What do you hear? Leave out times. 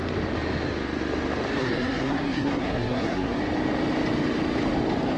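Adventure motorcycle engine running under way on a gravel track, its note rising and falling with the throttle, over steady wind and road noise.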